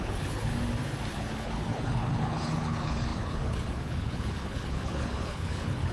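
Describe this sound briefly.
Street traffic noise: road vehicles running and passing in a steady wash of sound with a heavy low end.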